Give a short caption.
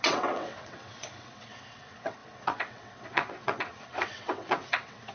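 Metal clicks and knocks of a lathe being set up for knurling: a knurling tool mounted on the tool post and the cross slide moved.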